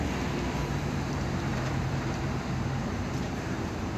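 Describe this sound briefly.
Running noise inside a MAN Lion's Classic CNG city bus on the move: engine, drivetrain and road noise, including the noisy differential.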